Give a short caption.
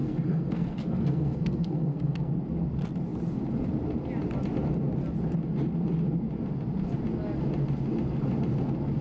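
Small diesel railcar running, heard from inside the passenger compartment: a steady low engine drone with the rumble of the wheels on the track and occasional short clicks.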